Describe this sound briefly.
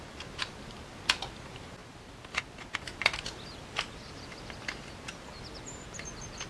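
Plastic and small metal parts of an RC car kit being handled and fitted together by hand, giving scattered sharp clicks.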